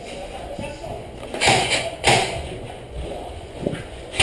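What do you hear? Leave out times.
Footsteps on a stone staircase.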